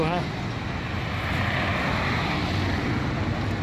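Steady road traffic noise from passing vehicles, swelling briefly about halfway through as one goes by.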